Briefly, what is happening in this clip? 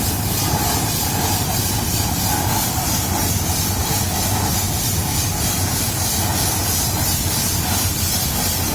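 1913 Aultman Taylor steam traction engine running and moving off, steam hissing loudly and steadily.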